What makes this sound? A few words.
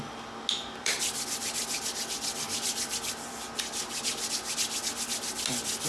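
rubbing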